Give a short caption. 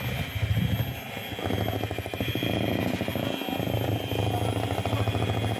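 Electric hand mixer running steadily with a high motor whine, its twin beaters churning thick banana cake batter in a bowl.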